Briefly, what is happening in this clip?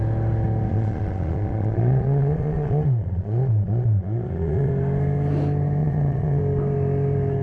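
Snowmobile engine running steadily under way.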